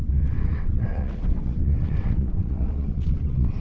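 Wind buffeting the camera microphone: an uneven low rumble that rises and falls, with faint shoreline water sounds under it.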